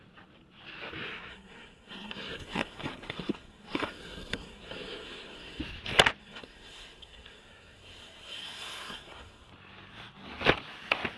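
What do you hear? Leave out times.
Carded Hot Wheels cars in plastic blister packs being flipped through in a cardboard box: irregular plastic clacks and clicks, with rustling of the card backs between them.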